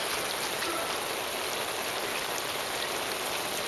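Steady hiss of water spraying from a slip 'n slide's sprinkler jets onto the grass and the plastic sheet.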